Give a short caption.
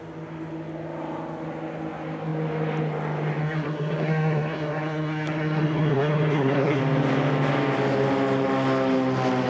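A formation of Beechcraft Bonanza single-engine propeller planes flying over, several piston-engine drones at slightly different pitches.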